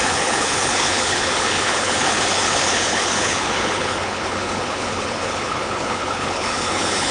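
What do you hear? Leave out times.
Steady machinery noise echoing in a large factory hall: an even hiss with a low hum under it, and no distinct knocks or clanks.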